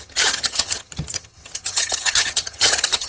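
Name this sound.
card wrapper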